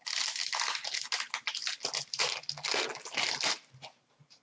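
A stack of hockey trading cards being flipped through and slid against one another by hand: quick, dry rustling and flicking, with a sharper snap about three seconds in, stopping shortly before the end.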